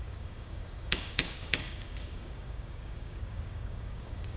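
Mostly quiet, with three faint sharp clicks a little over a second in, about a third of a second apart.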